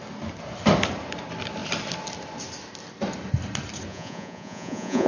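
Irregular small clicks, taps and rustles of a hand handling a marker right next to the microphone.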